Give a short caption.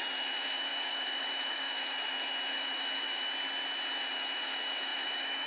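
Hougen HMD130 magnetic drill starting up and cutting a hole through steel tubing with a RotaLoc Plus annular cutter. Its motor whine rises as it spins up.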